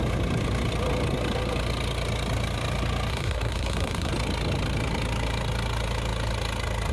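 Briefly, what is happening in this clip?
Swaraj 744 XT tractor's three-cylinder diesel engine labouring under a fully loaded trolley on a sandy climb.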